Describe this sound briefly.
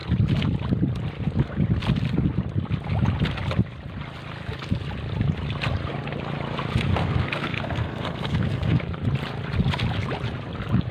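Wind buffeting the microphone and water sloshing along a small boat's hull while a wet fishing net is hauled by hand over the gunwale, with many small scrapes and clicks from the net.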